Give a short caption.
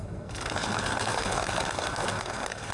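Machinery clattering.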